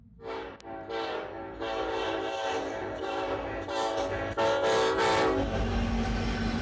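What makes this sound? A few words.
train horn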